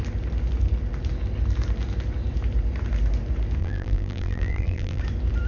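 A crowd of field rats scrabbling and jostling over each other on a tiled floor strewn with rice grains: a dense crackle of claws and rustling, with a few short squeaks in the second half.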